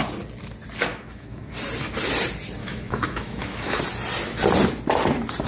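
Cardboard box and plastic packaging being handled: scattered rustling with a few sharp knocks, loudest in a cluster about four and a half seconds in.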